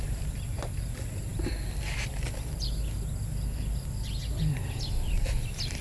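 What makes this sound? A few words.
rooster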